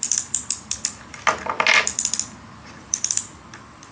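Short runs of rapid clicks from a toy low-level crane's mechanism being turned by hand, with a brief scraping rub about one and a half seconds in.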